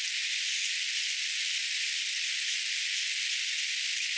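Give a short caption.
Water spattering or trickling into a shallow bird bath: a steady, fine crackling hiss with a few small clicks and no breaks.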